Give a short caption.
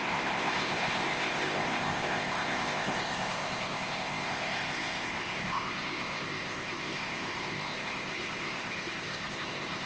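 Cuisinart Precision Master SM50 stand mixer's 500-watt motor running at its top speed, 12, a steady whir with a constant hum.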